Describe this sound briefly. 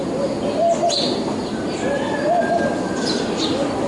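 Morning birdsong.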